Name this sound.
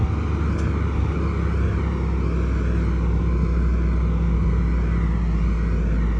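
construction machine engine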